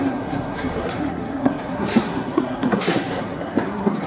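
Bogie stone hopper wagons of a freight train rolling past, their wheels clacking over rail joints in an irregular clickety-clack over a steady rumble, with short hissing bursts. A faint steady wheel squeal starts near the end.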